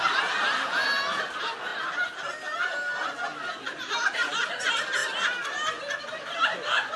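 Theatre audience laughing, many people at once.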